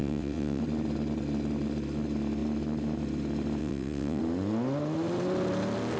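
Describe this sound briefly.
Two Pro Street drag motorcycles' engines held at steady revs on the starting line.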